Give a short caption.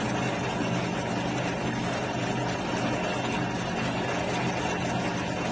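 Electric motor of a pillar drill press running with a steady, unchanging hum.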